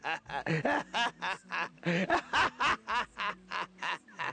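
A man laughing loudly and heartily: a long unbroken run of 'ha-ha' bursts at about four to five a second.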